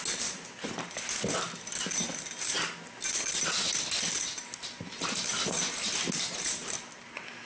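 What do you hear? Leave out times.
A beagle playing rough with a kitten on a blanket: irregular scuffling and rustling with the dog's snuffling breaths, in short bursts throughout.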